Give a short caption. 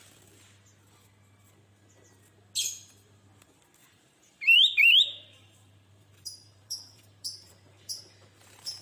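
Sooty-headed bulbul (kutilang) singing.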